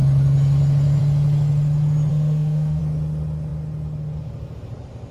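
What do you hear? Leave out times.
Semi truck's diesel engine heard from inside the cab, pulling in stretches.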